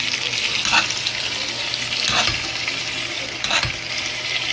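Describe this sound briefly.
Wagyu ribeye steak sizzling in foaming butter over high heat in a stainless pan, a steady crackling hiss.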